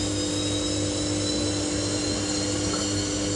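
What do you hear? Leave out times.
Samsung front-loading washing machine running: a steady motor hum with a high whine that rises slowly in pitch as the motor speeds up.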